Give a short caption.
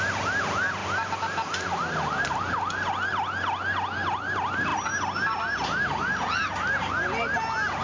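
Fast yelp siren of an armoured police water-cannon truck.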